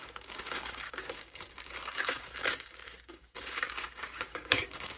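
Clear plastic packaging bag crinkling as it is worked open and a plastic tray kit is pulled out of it, with one sharper crackle near the end.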